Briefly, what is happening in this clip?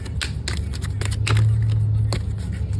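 A deck of tarot cards shuffled overhand by hand: a run of irregular sharp card snaps and taps, over a steady low hum.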